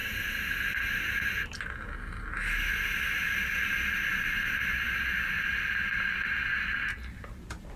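A vape draw through a rebuildable atomiser on the looser side of mouth-to-lung. Air hisses through the 3 mm airflow pin while the coil crackles lightly as it fires. There is a short pull of about two seconds, a break of about a second, then a longer pull of about four and a half seconds.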